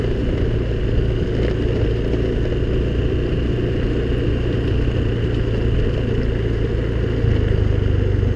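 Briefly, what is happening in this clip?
Honda scooter engine running steadily while riding.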